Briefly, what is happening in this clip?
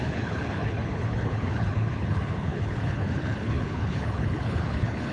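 Florida East Coast Railway intermodal freight train rolling past close by.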